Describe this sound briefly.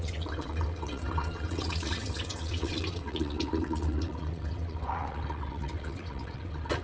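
Wet mouth sounds of a toothbrush working a mouthful of toothpaste foam on the tongue: scattered short wet clicks and squelches over a low steady hum.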